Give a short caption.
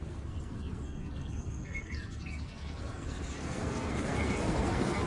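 Outdoor nature ambience.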